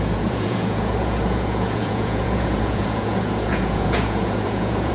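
Steady hiss with a constant low hum, like a fan or air conditioner running in a small room. A couple of faint light clicks come about four seconds in.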